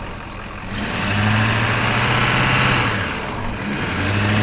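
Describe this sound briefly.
Pickup truck engine revving hard in about five long surges, rising and falling, while the wheels spin in deep mud trying to break the truck free. The truck is stuck and the spinning does not get it out.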